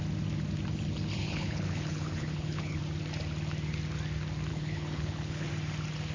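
Steady rain hissing, with scattered drop ticks, under an even low motor drone that holds one pitch throughout.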